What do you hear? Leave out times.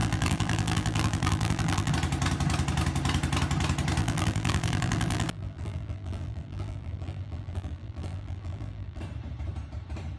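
Harley-Davidson Sportster Seventy-Two's air-cooled 1200 cc V-twin idling at its stock idle speed, loud and close.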